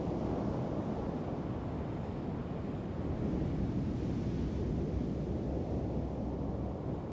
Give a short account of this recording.
at the beach, Sound of the waves